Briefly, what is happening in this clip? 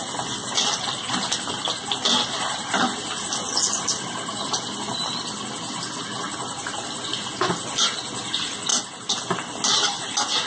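Dal kachoris deep-frying in hot oil in a metal kadhai, a steady sizzle.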